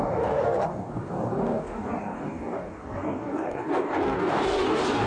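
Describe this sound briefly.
An F-16 fighter jet's engine during a display pass.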